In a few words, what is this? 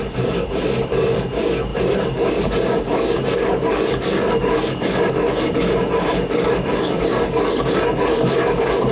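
sharpening stone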